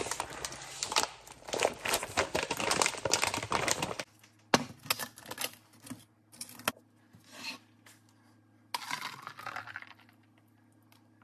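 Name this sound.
blender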